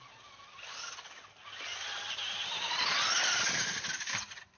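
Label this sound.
RC car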